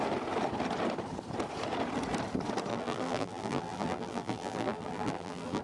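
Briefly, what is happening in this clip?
Alpine slide sled rolling down the track on its wheels: a loud, steady rolling noise with frequent small knocks and clatter.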